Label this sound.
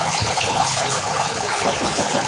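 aquarium water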